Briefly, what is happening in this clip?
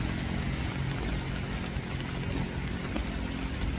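Steady rain falling.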